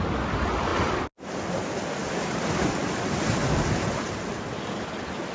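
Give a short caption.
Sea surf washing against a rocky shore, with wind blowing across the microphone, as a steady wash of noise.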